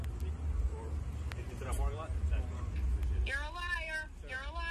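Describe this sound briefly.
A steady, loud low rumble of an outdoor street scene with men's voices talking faintly.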